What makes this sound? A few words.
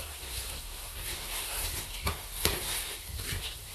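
footsteps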